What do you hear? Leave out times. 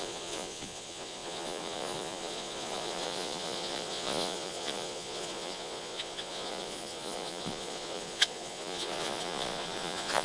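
Heavy rain pouring onto a paved parking lot.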